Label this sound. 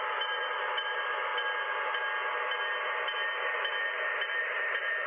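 model train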